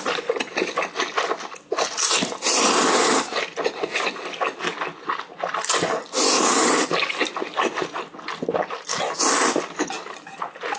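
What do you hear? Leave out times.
A person slurping instant ramen noodles and broth in several loud slurps, with wet chewing between.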